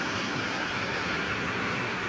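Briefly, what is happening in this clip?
Steady rushing of a stream spilling over small stone weirs in a walled channel.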